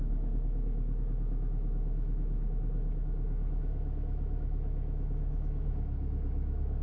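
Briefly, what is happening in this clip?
Kubota tractor's diesel engine running steadily, heard from inside the cab as a low rumble.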